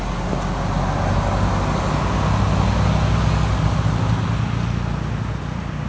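A motor vehicle passing by. Its engine hum and road noise swell to a peak about halfway through, then fade away.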